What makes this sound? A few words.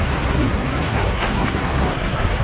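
wind and sea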